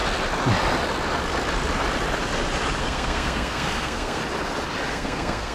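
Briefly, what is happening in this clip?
Steady wind rumbling and hissing on the microphone outdoors.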